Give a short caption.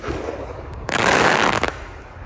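Mad Ox High Octane 500-gram firework cake firing its shots in sequence.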